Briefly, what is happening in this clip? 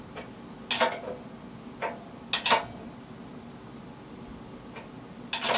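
Sharp metallic clinks and taps in irregular clusters, about a dozen in all, as metal parts of a motorcycle front wheel hub and axle are handled and fitted into the forks.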